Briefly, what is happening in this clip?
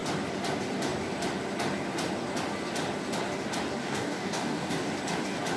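W+H Matador S flat/satchel paper bag making machine with in-line printer running: a steady mechanical clatter of fast, evenly spaced clicks from its rollers and gears over a constant hum.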